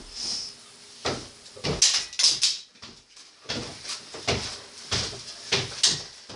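Irregular knocks and clatter of tools and parts being handled on a bicycle, a few sharp hits every second from about a second in.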